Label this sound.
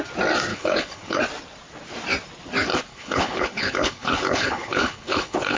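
pig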